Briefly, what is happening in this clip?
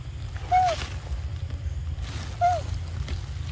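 A steady low rumble with four brief, high chirp-like calls spread through it, each a quick rise and fall in pitch, and these calls are the loudest sounds.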